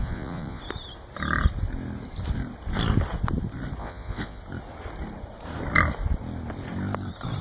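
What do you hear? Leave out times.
A group of trapped wild hogs making pig calls and moving about inside a wire-panel corral trap, in short irregular bursts.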